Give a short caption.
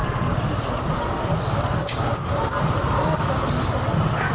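Birds calling.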